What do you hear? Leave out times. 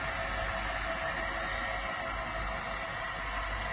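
Pass-through industrial washing and drying machine running: a steady, even machine noise with a constant whine over a low rumble.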